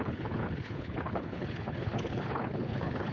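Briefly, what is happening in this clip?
Wind buffeting the microphone of a moving motorbike in steady gusts, with the bike's engine and tyre noise running underneath.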